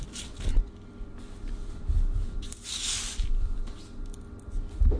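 Hands rustling and scraping on a sheet of paper spread with crushed cereal, with light clicks, a louder rustle about three seconds in and a few soft low knocks on the table.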